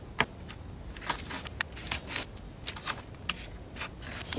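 Cardstock being handled and pressed down by hand on a table: a few faint paper rustles and light taps.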